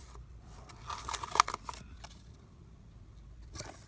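Paper sticker sheet being handled, with a sticker peeled off and pressed onto a planner page: soft paper rustles and a short run of small clicks and scrapes about a second in.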